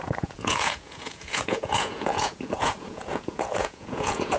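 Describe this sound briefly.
Close-miked chewing: a man working a mouthful of food with his lips closed, making a quick, uneven run of short wet smacks and clicks.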